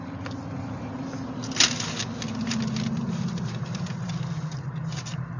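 A car going past, its low engine and road hum swelling through the middle and slowly falling in pitch. There is a single sharp click about two seconds in.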